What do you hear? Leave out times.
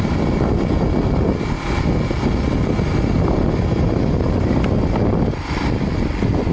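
Dirt bike engine running steadily under load on a climb up a loose gravel trail.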